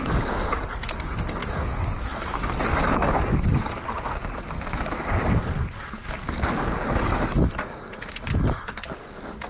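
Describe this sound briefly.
Mountain bike riding fast down a dirt trail, heard from a camera on the bike or rider: tyres rolling over dirt and dry leaves, the bike rattling, with sharp knocks over bumps and wind rumbling on the microphone.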